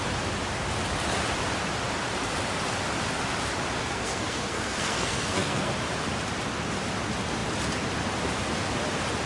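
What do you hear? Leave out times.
Steady rushing wash of sea water and waves inside a sea cave.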